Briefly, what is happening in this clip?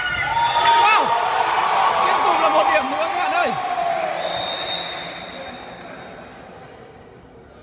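Volleyballs being hit and bouncing on a sports-hall floor, a string of sharp smacks that ring in the big hall.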